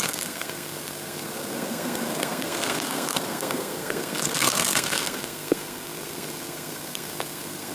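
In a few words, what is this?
rustling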